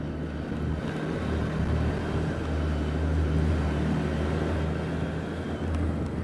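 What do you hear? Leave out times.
BMW K1600 GT's inline six-cylinder engine running at low speed.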